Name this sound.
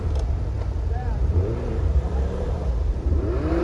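UTV engine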